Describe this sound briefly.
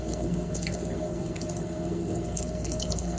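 Vinegar poured from a bottle over a sandstone rock in a glass dish.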